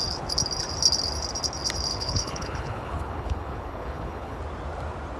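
An insect trilling steadily in a high, thin buzz that stops about three seconds in, over a faint low rumble.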